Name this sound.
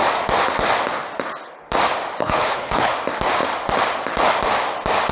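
fireworks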